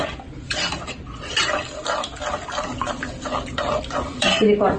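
Steel spoon stirring a thick curd mixture in a ceramic-coated pan, with irregular clinks and scrapes against the pan.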